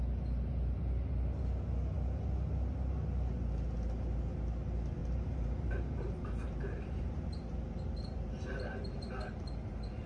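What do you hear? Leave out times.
Bus engine and road noise heard from inside the cabin: a steady low rumble.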